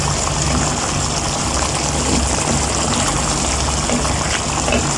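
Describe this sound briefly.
Sweet-and-sour sauce with fried tuna simmering faintly in a pan on the stove: a soft, steady bubbling over a low hum, with a few small ticks late on.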